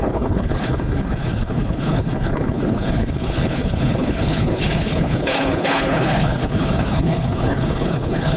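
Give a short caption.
Coal train approaching behind a BNSF EMD SD70ACE and a KCS GE ES44AC, the diesel locomotives running steadily as they draw near, with steady tones held over the engine sound.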